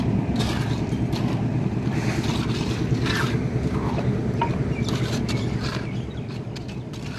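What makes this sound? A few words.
concrete mixer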